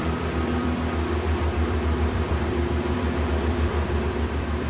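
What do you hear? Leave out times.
Pacer diesel railbus pulling out of the platform, its underfloor diesel engine running hard with a low, rapid throb.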